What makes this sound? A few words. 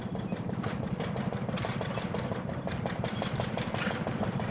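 grist mill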